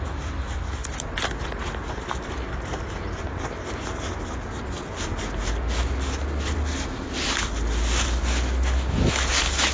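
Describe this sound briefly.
Footsteps through dry grass and brush, with crackling rustles of stems and branches brushing past.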